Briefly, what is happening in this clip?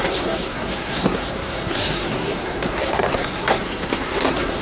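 Steady hiss of a propane ring burner, with scattered clicks and crackles as something held over the flame is turned and handled.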